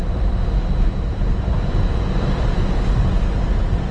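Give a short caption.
A vehicle driving along a dirt bush track, its engine and tyres on the gravel mixed with a steady low rumble of wind on the outside microphone.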